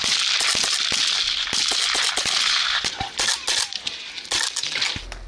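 Kalashnikov-pattern assault rifles firing: irregular single shots and short strings, dense in the first three seconds, then a few separate sharp cracks that thin out near the end.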